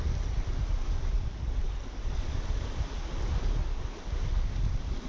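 Wind buffeting the microphone over the steady wash of sea surf, a loud rumbling noise that rises and falls.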